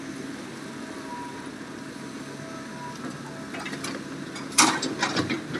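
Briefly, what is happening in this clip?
Hitachi hydraulic excavator's diesel engine running steadily, with several short bursts of rocks scraping and clattering as the bucket digs into stony ground.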